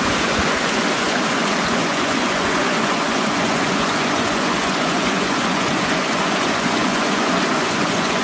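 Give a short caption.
Mountain stream running steadily over rocks, an even rushing water noise.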